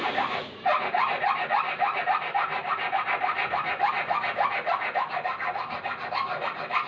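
Hand file rasping quickly back and forth on a small metal piece, sharpening the point of a home-made spoon fishing lure. A short rasp, a brief pause, then from about a second in a steady run of rapid strokes, several a second, each with a short rising squeak.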